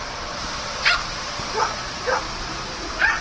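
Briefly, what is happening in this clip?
Dogs barking during play.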